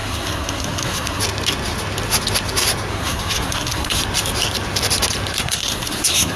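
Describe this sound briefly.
European badger foraging and feeding close to the microphone.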